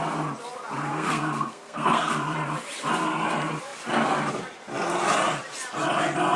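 Dog growling in a series of seven short, even growls, each under a second long, with brief pauses between them.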